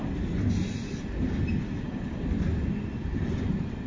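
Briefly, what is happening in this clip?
Loaded two-deck car-carrier freight wagons rolling past: a steady rumble of wheels on rails.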